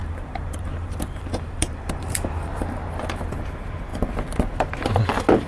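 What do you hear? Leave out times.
Scattered light clicks and rattles of a car light and its press-in trim clips being handled and pried loose.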